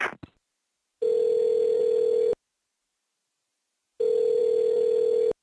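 Telephone ringback tone heard down the calling line: two steady, identical rings of about a second and a half each, with a pause of about a second and a half between them. The call is ringing through and has not yet been answered.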